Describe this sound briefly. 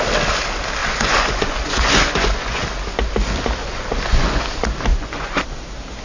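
Footsteps crunching through powdery snow, faint and uneven.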